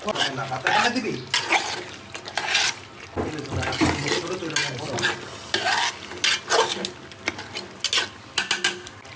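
A metal spatula stirring and scraping thick beef and potato curry in a large metal pot. The wet scrapes come irregularly, with occasional sharp knocks of metal on the pot.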